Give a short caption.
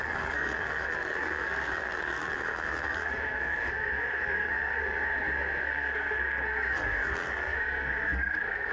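Harley-Davidson V-twin motorcycle running steadily while being ridden, picked up by an action camera mounted on the bike, with a constant low rumble and a steady noise over it.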